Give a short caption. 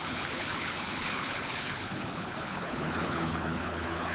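Outdoor traffic rumble with wind buffeting the microphone.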